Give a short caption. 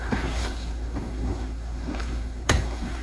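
Metal spoon stirring a thick, creamy stew in a stainless steel stockpot, scraping softly with small clinks against the pot.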